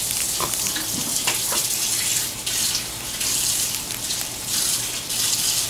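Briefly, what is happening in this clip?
Water running steadily from a kitchen tap in the background.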